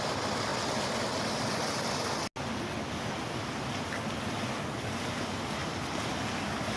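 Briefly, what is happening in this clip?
Fountain jets splashing into a pool: a steady rush of falling water.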